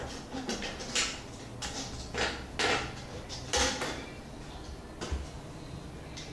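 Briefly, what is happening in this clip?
Scissors snipping through a thin clear plastic mineral-water bottle: an irregular run of short, crisp snips and plastic crackles.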